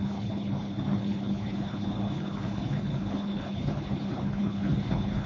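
Front-loading washing machine on a fast spin, its drum turning at speed with a steady motor hum and a thin high whine.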